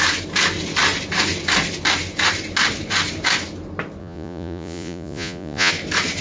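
Rhythmic rasping strokes, about three a second, as salt is worked onto a raw salmon fillet being cured. The strokes stop for about two seconds after the first run and start again near the end.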